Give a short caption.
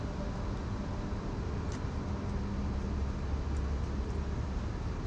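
Outdoor street ambience of road traffic: a steady low rumble and hum.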